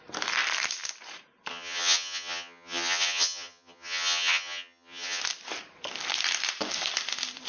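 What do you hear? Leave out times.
Yellow crunchy foam-bead slime being squeezed and kneaded by hand.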